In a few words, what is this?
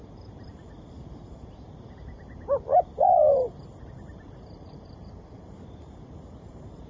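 dove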